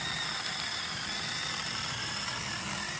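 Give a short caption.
Cordless 8-inch ZEEKSAW electric mini chainsaw cutting through a thick log of heavy oak. The motor and chain whine steadily and waver a little in pitch without bogging down.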